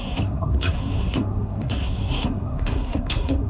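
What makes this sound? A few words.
steam iron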